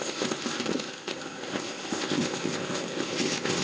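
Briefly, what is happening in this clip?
YT Jeffsy mountain bike rolling over dry leaves and dirt on forest singletrack: steady tyre crunch and hiss, broken by sharp knocks and rattles from the bike over roots and rocks, a few of them much louder than the rest.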